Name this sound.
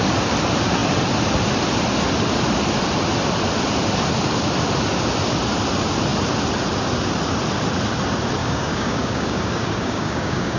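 river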